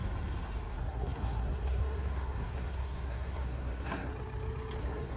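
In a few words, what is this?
tractor engine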